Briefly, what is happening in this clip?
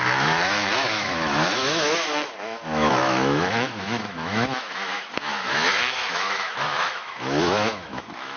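Dirt bike engine revving up and down over and over as it is ridden over a rough woods trail.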